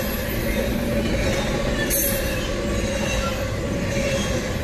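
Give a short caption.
Double-stack intermodal freight cars rolling past: a steady, loud rumble and clatter of steel wheels on rail, with a steady tone held above it throughout.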